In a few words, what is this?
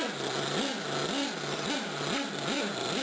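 RC car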